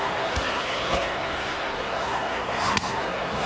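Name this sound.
boxing crowd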